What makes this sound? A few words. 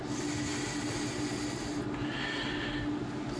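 breathing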